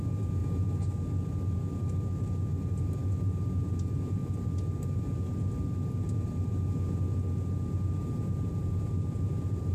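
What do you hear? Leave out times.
Jet airliner engines and airflow heard from inside the passenger cabin during the climb after takeoff: a steady low drone with a thin, constant whine above it.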